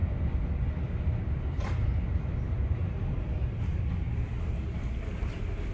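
Steady low rumble of airport terminal and jet bridge background noise, with one short click about two seconds in.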